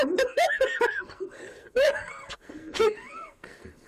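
People laughing hard in short, high-pitched bursts: a quick run of laughs in the first second, then two louder outbursts about two and three seconds in.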